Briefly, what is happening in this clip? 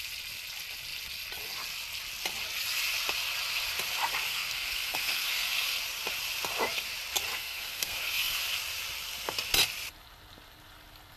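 Tomato paste sizzling in hot oil with spiced potato pieces in a wok.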